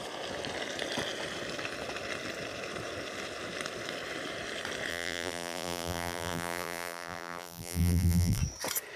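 Small wood fire burning under a wire mesh grill, a steady hiss with scattered light crackles. Near the end a loud, muffled low rumble lasting under a second.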